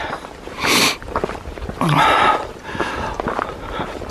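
A hiker's breathing while walking the trail: a sharp breath in about a second in, then a breathy breath out at about two seconds.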